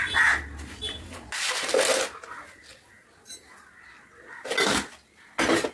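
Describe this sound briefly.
Crows cawing.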